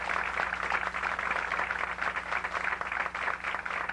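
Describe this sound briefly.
Audience applauding.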